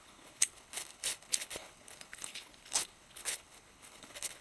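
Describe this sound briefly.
A person biting and chewing rock-grilled squid.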